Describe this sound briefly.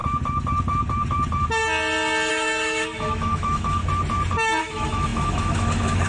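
Indian Railways diesel locomotive approaching a level crossing.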